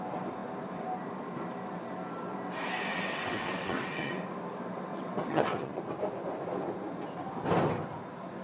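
Inside a JR West 201 series commuter train car while it runs: steady wheel-and-rail running noise. A hiss lasting about a second and a half begins about two and a half seconds in, and two sharp knocks come later, the second near the end the loudest.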